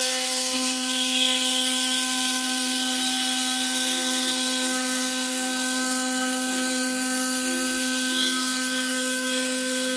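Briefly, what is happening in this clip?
CNC router spindle running with its bit cutting plywood: a steady whine over a loud hiss of cutting.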